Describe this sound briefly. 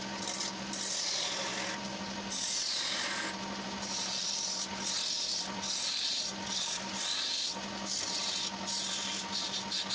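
Wood lathe running while a hand-held turning tool cuts into a spinning wooden blank: a loud, steady scraping cut over the lathe motor's hum.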